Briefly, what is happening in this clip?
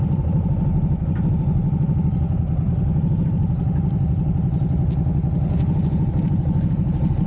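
Cruiser motorcycle engine running at low, steady revs while the bike is ridden slowly, weaving between markers.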